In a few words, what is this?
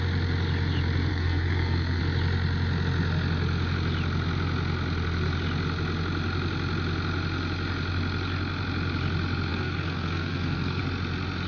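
tractor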